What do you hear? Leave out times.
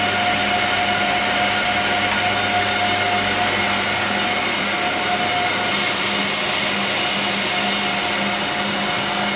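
Steady hum of a running electric machine.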